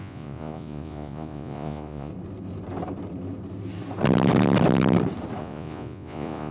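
Gondola cabin riding the haul rope with a steady low hum inside the cabin, then, about four seconds in, a loud rapid clattering rumble lasting about a second as the cabin's grip rolls over the support tower's sheave train.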